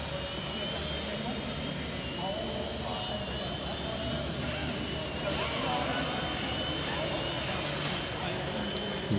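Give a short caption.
Small electric RC model plane motor and propeller whining in flight, its pitch wavering up and down with the throttle, over the echo and hum of a large hall.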